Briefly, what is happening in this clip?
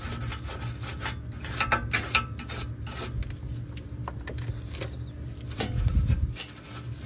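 Nylon bristle brush scrubbing the O2 sensor mounting flange on the exhaust pipe in quick, irregular strokes. The brush is clearing dust and contaminants off the sealing surface for the new gasket.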